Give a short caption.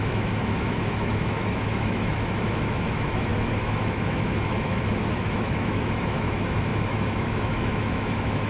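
Steady mechanical drone of a sand barge's unloading machinery running continuously.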